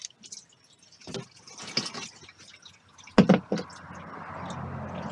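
Small metal clicks as the engine-oil drain plug is worked loose, then a sharp clunk as it comes free just before three and a half seconds in. After that, a steady stream of used engine oil pours from the GasGas 700's crankcase into a drain pan.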